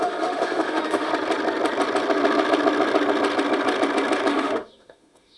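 Bernina sewing machine running steadily as it stitches up the side of a fabric pocket, then stopping near the end.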